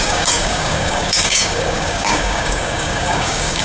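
Tomato and coconut paste sizzling in hot oil with fried onions in a pressure cooker, with four sharp knocks of a spatula against the pot, the loudest about one and a half seconds in.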